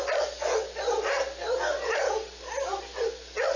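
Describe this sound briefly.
Dogs barking excitedly in rapid, repeated short barks and yips that go on without a pause.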